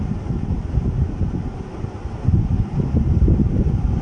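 Low, unsteady rumble of air buffeting the microphone, with no speech over it.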